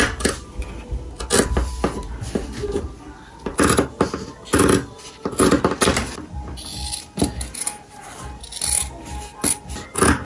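Scissors cutting through quilter's cotton fabric: an uneven series of snips and crunches with short pauses between them.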